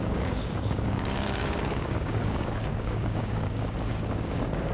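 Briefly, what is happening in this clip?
Motorcycle engine running steadily under the rider as it gathers speed, its pitch gliding up now and then, over a constant rush of wind and road noise.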